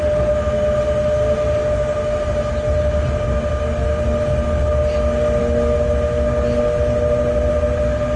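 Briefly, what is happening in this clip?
Locomotive running light along the track, heard from the cab: a steady low rumble with several held machine tones that shift in pitch as it goes.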